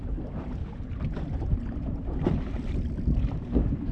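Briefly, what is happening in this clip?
Wind buffeting the microphone on a fishing boat out on open water, with a dense low rumble and irregular knocks against the boat throughout.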